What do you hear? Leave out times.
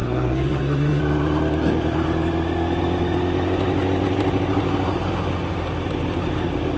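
Yamaha YZF 1000cc motorcycle's inline-four engine pulling under way.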